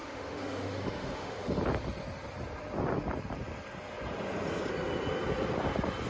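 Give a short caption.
Volvo EW200 wheeled excavator running and working its boom and grab: the engine runs steadily while its note swells and eases with the hydraulic movements.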